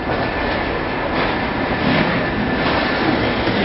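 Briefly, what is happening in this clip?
Freight train of centerbeam lumber flatcars rolling past at close range: a steady rumble of steel wheels on the rails with the clicking of wheels over rail joints.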